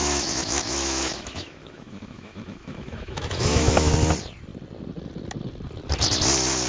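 A small engine running loud three times, dropping much quieter in between.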